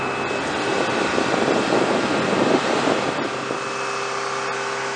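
Steady airfield machinery hum with several high, steady whining tones, like a jet engine or ground equipment running on a flight line, with a couple of faint clicks.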